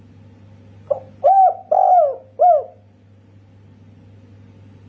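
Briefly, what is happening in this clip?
Spotted dove (tekukur) cooing in the 'kuk satu' style.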